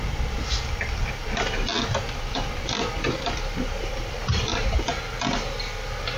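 Near quiet, broken by a dozen or so faint, irregularly spaced clicks and taps.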